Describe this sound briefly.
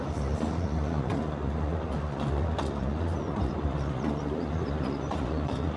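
Narrow-gauge train running, heard from an open coach: a steady rumble of the carriages on the track with frequent sharp clicks of the wheels over the rail joints.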